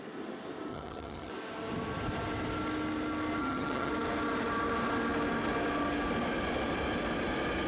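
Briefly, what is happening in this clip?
Freight train of double-deck car-carrier wagons rolling past close at speed: a steady, loud rumble with wheels clicking over rail joints.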